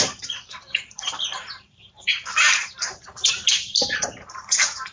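Newborn baby monkey squeaking and crying in short, irregular, high-pitched calls while it is being bathed.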